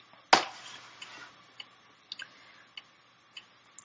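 A single sharp click about half a second in, then a few faint scattered ticks, from a metal-trimmed fountain pen being handled in the fingers.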